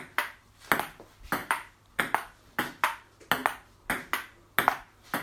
Ping pong rally